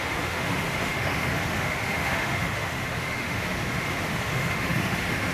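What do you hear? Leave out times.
Steady rumble of a Mark 3 passenger coach running at speed, heard from inside: wheels on the rails with a faint, steady high whine.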